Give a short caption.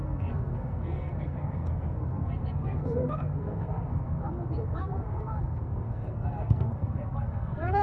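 Scattered distant shouts and calls from players and spectators across a soccer field.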